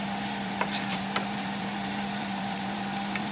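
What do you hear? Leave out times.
Sliced onion, garlic and ginger sizzling in hot oil in a frying pan as they brown, with scattered crackling pops and a wooden spatula stirring through them. A steady low hum runs underneath.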